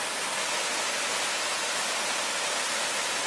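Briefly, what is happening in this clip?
Waterfall: a steady, unbroken rush of falling water, an even hiss with little deep rumble.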